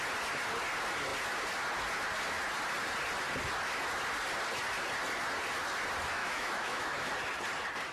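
Loud, steady hiss like static or white noise, strongest in the middle range, which breaks off near the end.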